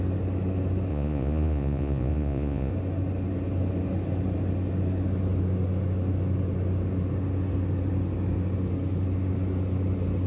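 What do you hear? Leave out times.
Cabin noise of a small high-wing propeller plane in level flight: a steady, loud, low drone of the engine and propeller that never changes.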